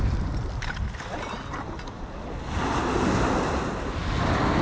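Sea waves washing in, with wind buffeting the microphone; a louder wash of surf comes about three seconds in.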